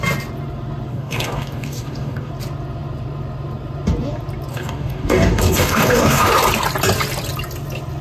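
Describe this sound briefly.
Spinach leaves being swished and lifted by hand in a stainless steel bowl of water in a sink, with splashing and dripping.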